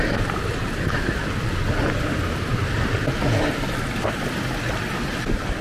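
Steady rushing of a mountain stream, with a few taps and scuffs of footsteps on a stony trail.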